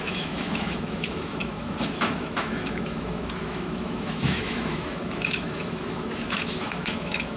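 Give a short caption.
Irregular light clicks and taps of small phone parts being handled: a Xiaomi Mi 9 SE's logic board and rear camera module knocked and pressed together by fingers.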